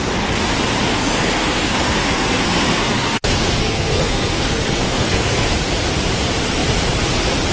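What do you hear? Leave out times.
Merced River whitewater and waterfall: a loud, steady roar of rushing, falling water.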